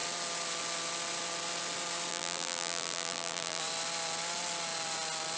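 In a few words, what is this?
chainsaw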